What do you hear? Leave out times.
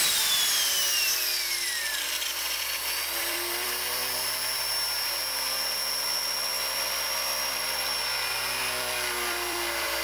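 A 3D printed plastic gear train spinning at high speed.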